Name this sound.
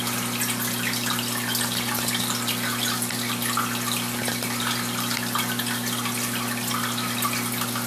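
aquarium bubbler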